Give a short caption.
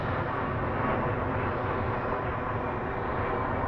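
Jet aircraft engines running: a steady whine with several high tones over a low rumble, holding an even level.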